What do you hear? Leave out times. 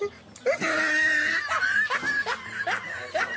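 A person laughing hard in quick repeated bursts.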